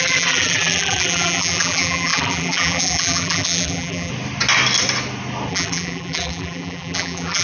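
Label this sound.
spanner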